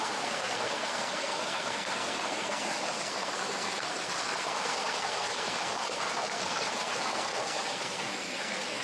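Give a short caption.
Steady hiss of background noise, even and unchanging throughout.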